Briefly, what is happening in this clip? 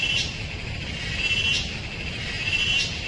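Forest insects trilling in a high, pulsing chorus that swells in waves.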